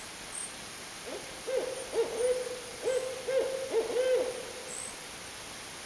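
Barred owl giving its 'who cooks for you, who cooks for you-all' call: about eight mid-pitched hoots in two groups of four, each rising and falling in pitch, lasting about three seconds from about a second in.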